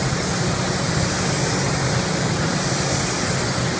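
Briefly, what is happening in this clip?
Compressed-air paint spray gun hissing steadily as the colour coat is applied.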